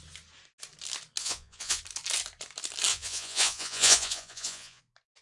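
Foil trading-card pack wrapper crinkling and tearing as it is pulled open by hand, a dense run of crackles lasting about five seconds that stops abruptly, with a few faint rustles after.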